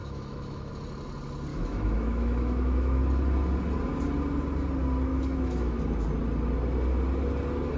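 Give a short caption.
Transbus Trident double-decker bus's diesel engine and automatic gearbox, heard from inside on the upper deck, as the bus pulls away and accelerates.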